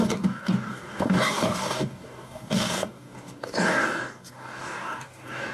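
Metal parts being handled as a motorcycle rear axle and its washer are fitted: a few sharp clinks and knocks in the first two seconds, then softer scraping and rustling.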